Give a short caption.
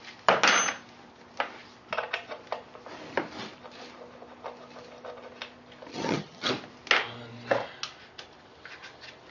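Ratchet wrench backing out 10 mm bolts on a Cummins diesel engine block.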